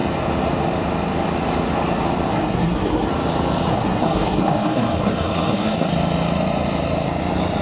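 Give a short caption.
Small gasoline go-kart engines running steadily as the karts lap the track, a continuous engine buzz.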